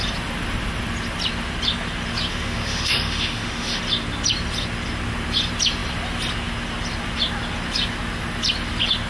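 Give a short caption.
Small birds chirping in short, scattered calls over a faint, steady low hum.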